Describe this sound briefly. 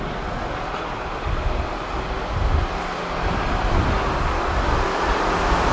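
Street ambience with a car passing along the road.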